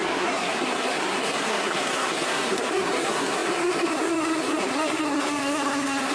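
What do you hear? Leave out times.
Paris Metro trains running on electric traction. First a train pulls out with a motor whine rising in pitch over its running noise.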